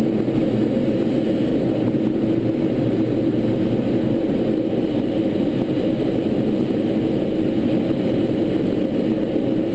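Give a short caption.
Steady in-flight drone of a T-38 Talon jet trainer, heard from on board: its twin J85 turbojets and the airflow over the airframe.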